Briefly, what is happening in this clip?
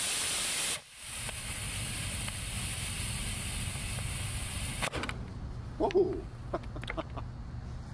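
An Estes C6-5 black-powder model rocket motor firing on a thrust test stand.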